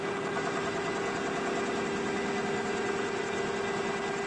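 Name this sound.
lathe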